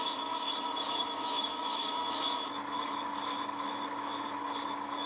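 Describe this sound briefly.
Metal lathe running with an aluminium workpiece spinning in the chuck while its centring band is turned away: a steady machine hum with a high whine that pulses quickly.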